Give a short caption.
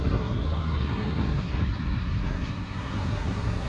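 Wind buffeting the microphone over the running V4 engine of a Honda VFR800 motorcycle on a wet road.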